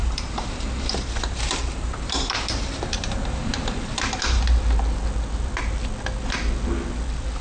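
Scattered light metallic clicks and taps of a hand wrench and fingers against engine parts, while the timing-belt tensioner is being set. The sharpest clicks come in pairs a couple of seconds apart in the middle of the stretch.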